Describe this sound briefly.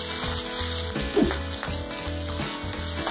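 Fried rice sizzling in a wok while a metal ladle stirs and tosses it, scraping and clacking against the pan.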